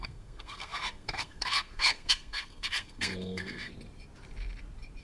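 A 52 mm lens filter being twisted onto the threaded adapter ring of a metal GoPro cage: a quick run of short scrapes and rubs from the threads and fingers, easing off after about three seconds.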